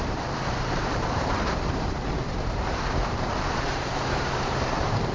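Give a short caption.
Sport motorcycle cruising at a steady speed on the open road: an even engine note under heavy wind rush on the camera microphone.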